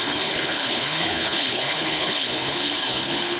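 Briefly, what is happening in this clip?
Chainsaw cutting through a very large log.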